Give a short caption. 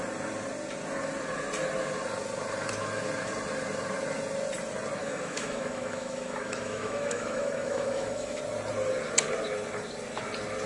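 Klopp mechanical shaper running, its ram stroking back and forth with a steady mechanical hum and a slow repeating pulse.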